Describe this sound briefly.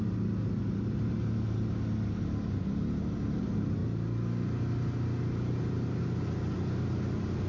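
Quad bike (ATV) engine running under way.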